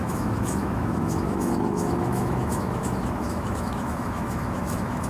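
Opossum grooming itself: quick wet licking and smacking clicks, about three a second, with one brief louder sound near the middle.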